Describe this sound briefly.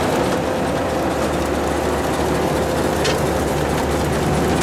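Pull-behind side-mount blueberry harvester working a row of bushes behind its tractor.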